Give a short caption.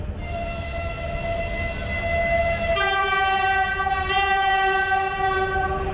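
Train locomotive horn sounding at length over a steady low rumble of a train on the rails.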